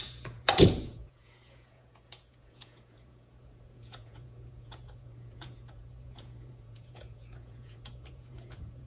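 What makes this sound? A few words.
screwdriver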